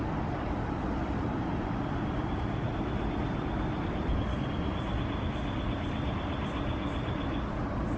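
Steady low background rumble of outdoor ambience, with a faint, thin high tone from about one and a half seconds in until near the end.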